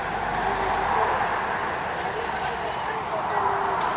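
Steady outdoor street ambience of road traffic, with snatches of passers-by talking.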